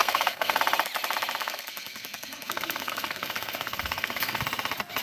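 Airsoft rifles firing long bursts of rapid automatic fire, a fast even rattle of shots with short breaks between bursts.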